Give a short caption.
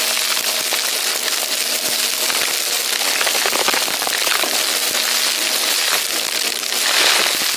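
Vacuum cleaner running over a rug strewn with crunchy dirt: the grit crackles and pops densely as it is sucked up, over the steady hum of the motor.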